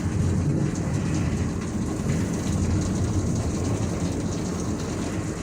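Steady rain falling during a thunderstorm, with a low rumble underneath.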